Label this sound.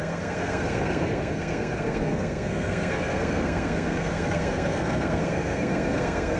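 snowmobile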